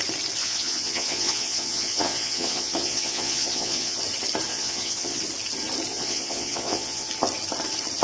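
Shallots and whole spices sizzling in hot oil in a kadai, a steady hiss with scattered light knocks of a wooden spatula stirring against the pan.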